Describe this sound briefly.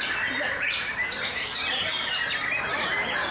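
White-rumped shama (murai batu) singing: a dense, continuous stream of quick high whistles that slide up and down, mixed with harsh, scratchy notes.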